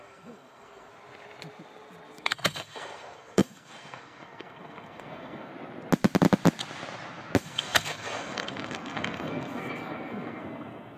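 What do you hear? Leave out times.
Fireworks display.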